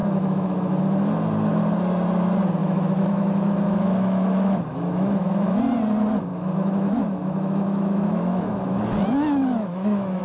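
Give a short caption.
FPV racing quadcopter's motors and propellers whining, heard from the onboard camera, the pitch rising and falling constantly with throttle.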